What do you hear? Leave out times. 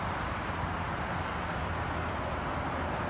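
Jet aircraft on final approach.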